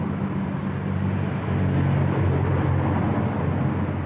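A 2000-size spinning reel being cranked by hand: a low, steady gear whir, a little louder about one and a half seconds in.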